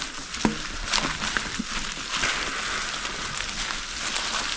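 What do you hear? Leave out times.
Bicycle tyres rolling over dry fallen leaves on a dirt trail: a steady crackle with scattered sharper snaps and clicks.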